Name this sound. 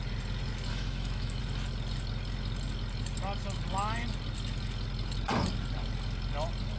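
truck engine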